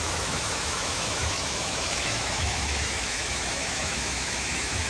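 A steady rushing noise with intermittent low rumbles.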